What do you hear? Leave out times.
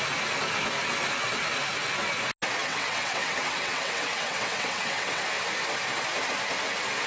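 Steady noise of jet engines and rushing air heard aboard an aircraft in flight, with a faint high whine.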